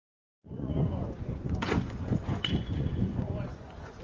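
Silence for the first half-second, then wind buffeting the microphone with faint voices behind it. A sharp crack sounds about two seconds in, and a shorter click follows under a second later.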